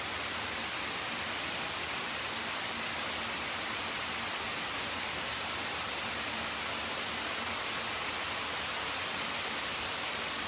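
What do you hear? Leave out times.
Heavy thunderstorm rain falling steadily, an even hiss.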